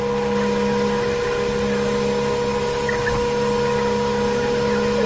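Steady machine hum holding several fixed tones, even in level throughout, with a few faint small ticks.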